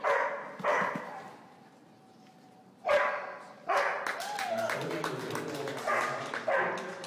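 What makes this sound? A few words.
dog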